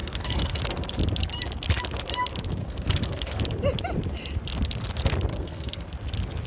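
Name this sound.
wind noise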